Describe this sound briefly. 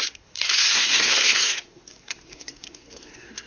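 A metal baking tray scraped across the stone floor of a wood-fired oven in two pushes.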